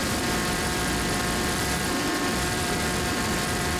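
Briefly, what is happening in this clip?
Model airplane's motor and propeller whining at a steady high pitch, heard from on board, with wind rushing over the camera's microphone.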